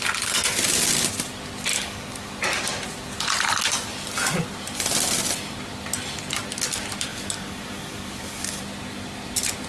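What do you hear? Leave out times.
Pet mynah bird bathing in its cage's water cup: irregular bursts of splashing and wing-fluttering, with scattered sharp clicks in between.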